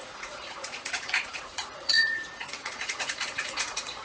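A spoon stirring a liquid mix in a small ceramic bowl and tapping against its sides: light rapid clicks, with a sharper clink about two seconds in that rings briefly.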